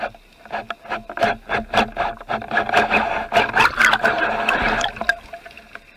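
Underwater clatter of sharp clicks and knocks from the speargun and its line being handled, with a hissing rush of bubbles. It grows busier through the middle and dies away about five seconds in.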